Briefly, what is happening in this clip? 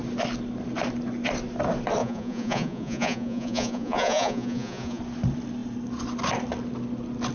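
Small kitchen knife chopping strawberries on a plastic cutting board: the blade knocks and taps on the board in irregular strokes.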